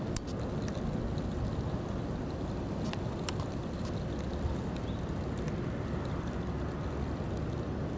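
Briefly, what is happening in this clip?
Steady outdoor background hiss.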